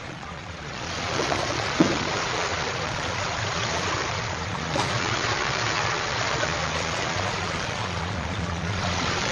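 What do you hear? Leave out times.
Steady wind rushing over the microphone, with water lapping beneath it and a faint low hum.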